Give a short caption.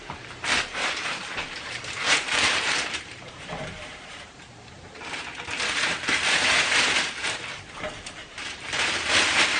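Thin plastic bag rustling and crinkling as it is handled and rummaged through, coming and going.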